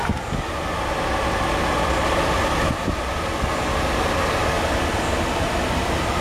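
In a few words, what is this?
car ventilation fan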